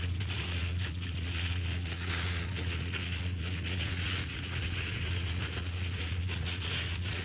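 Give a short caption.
Thin plastic bag being handled and scrunched, crinkling and crackling irregularly, over a steady low hum.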